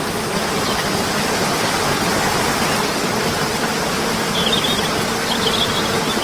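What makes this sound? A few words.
waterfall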